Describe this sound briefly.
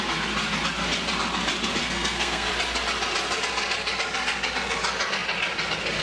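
Darjeeling Himalayan Railway 0-4-0 saddle-tank steam locomotive chuffing steadily. Its exhaust beats come fast and evenly over a hiss of steam.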